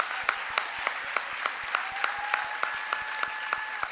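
Large banquet audience applauding, a dense, steady patter of many hands clapping. About two seconds in, one held high note rises above the clapping for nearly two seconds.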